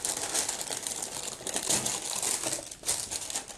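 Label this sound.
wrapping paper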